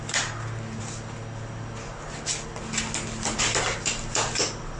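Sleeved trading cards handled on a table: one sharp click early, then a quick run of soft clicks and taps in the second half, over a low steady hum.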